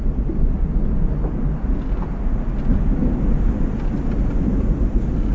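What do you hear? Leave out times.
Low, rolling rumble of distant thunder over small ocean waves lapping against a yacht's hull, heard from inside the cabin.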